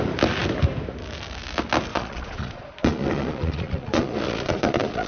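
Fireworks bursting: about ten sharp bangs, some coming in quick runs of two or three near two seconds and five seconds in, over continuous crackling noise between them.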